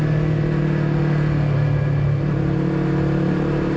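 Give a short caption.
Yamaha YZF-R3's 321 cc parallel-twin engine through an Akrapovic full-system exhaust, riding at road speed. The engine note rises with throttle and drops suddenly in steps at gear changes, many times over.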